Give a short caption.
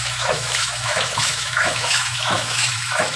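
Homemade 4-inch PVC hydraulic ram pump running.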